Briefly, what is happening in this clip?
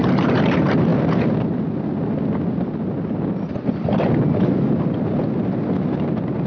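Airflow rushing over a hang glider's wing-mounted camera in flight.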